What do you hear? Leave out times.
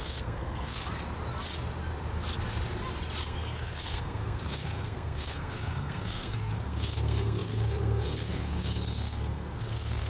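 Cardinal nestlings begging.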